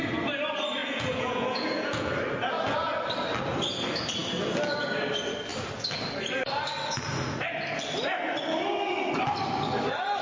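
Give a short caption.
Basketball game sound in a gym: a ball bouncing on the hardwood court again and again under indistinct, overlapping shouts and talk of players, all echoing in the hall.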